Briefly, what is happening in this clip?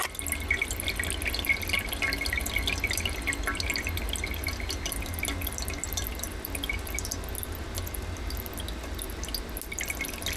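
Thin streams of water dripping and pattering steadily into open tin cans, a fine continuous spatter of small ticks.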